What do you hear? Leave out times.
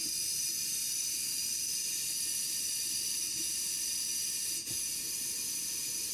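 Airbrush blowing air and cleaner into an airbrush cleaning pot while being flushed out.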